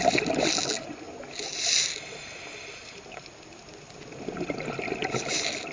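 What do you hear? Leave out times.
Scuba diver breathing through a regulator underwater.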